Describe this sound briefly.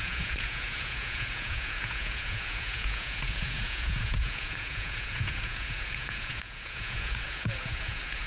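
Waterfall water rushing and splashing over rock, a steady hiss.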